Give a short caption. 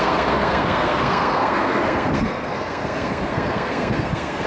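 Wind rushing over the action camera's microphone on a moving bicycle, mixed with the steady noise of road traffic.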